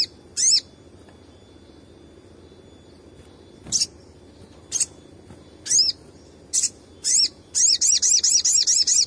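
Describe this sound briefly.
Olive-backed sunbird calling with sharp, quick sweeping chirps.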